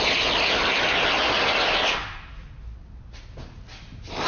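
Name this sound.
spray foam can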